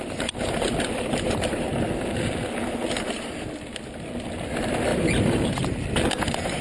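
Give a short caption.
Ibis Mojo mountain bike descending a dry dirt trail.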